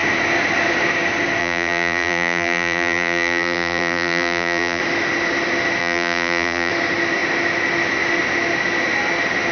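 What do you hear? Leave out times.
HDPE/PP woven sack plant machinery running: a steady, loud mechanical noise with a constant high-pitched whine over a lower hum.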